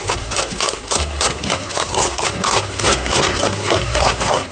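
Wire whisk stirring thick cornmeal batter in a stainless steel bowl, the wires clicking against the metal in a quick, uneven rhythm of about five clicks a second.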